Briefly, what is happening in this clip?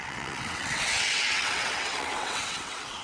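A vehicle passing on the road.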